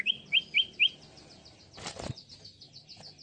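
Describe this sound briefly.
Common iora (cipoh) calling in bouts.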